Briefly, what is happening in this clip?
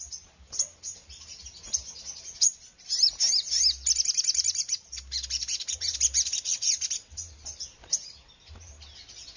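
Sogon, a caged sunbird, singing.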